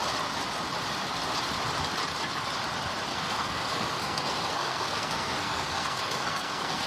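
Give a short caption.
Hailstorm: hail and rain coming down steadily onto a lawn and the surfaces around it, a dense, even hiss made of countless small impacts that never lets up.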